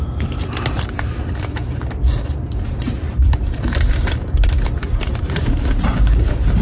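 Clear plastic zip-lock bag crinkling and rustling as it is handled, with scattered sharp clicks and a few dull bumps on the workbench.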